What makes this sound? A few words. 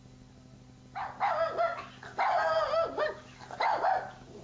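dog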